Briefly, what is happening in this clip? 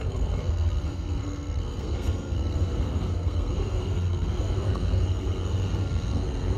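Steady low rumble inside the cab of a diesel camper van being towed to get it started.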